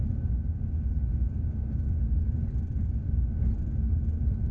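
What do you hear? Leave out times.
Steady low road and engine rumble from a vehicle driving along a road, heard from on board, with a faint steady whine above it.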